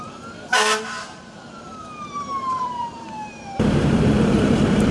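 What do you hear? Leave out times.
Emergency vehicle siren wailing, rising and falling.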